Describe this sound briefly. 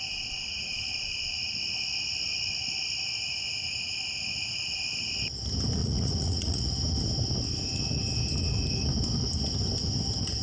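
Crickets chirring steadily at night, a chorus of several high-pitched layers.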